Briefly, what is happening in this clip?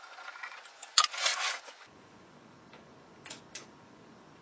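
Sheet-metal top cover of a Technics SU-V50 stereo amplifier being slid into place and its case screws driven in with a screwdriver: a dense run of metallic clicks, scrapes and rattles.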